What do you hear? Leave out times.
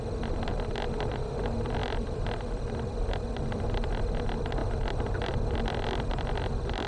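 Car driving over a broken, torn-up road surface, heard from inside the cabin: steady engine and tyre rumble with a constant low hum, broken by many sharp irregular clicks and knocks from the rough ground under the wheels.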